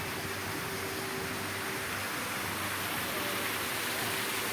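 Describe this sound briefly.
Water pouring from a mushroom-shaped pool shower fountain and splashing onto the pool surface.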